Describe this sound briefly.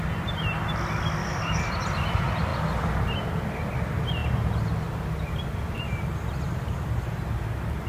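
Small birds chirping on and off.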